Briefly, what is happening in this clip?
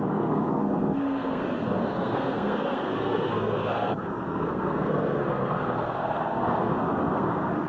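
Piston-engine propeller aircraft running loud as they fly low past.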